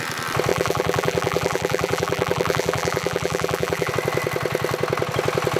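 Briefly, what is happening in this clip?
Stationary single-cylinder diesel engine running steadily with a rapid, even beat as it belt-drives a table saw.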